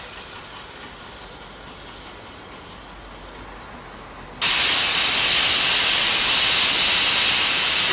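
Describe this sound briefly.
Small saddle-tank steam locomotive working a goods train: its rhythmic exhaust beats and running sound fade steadily over most of the stretch.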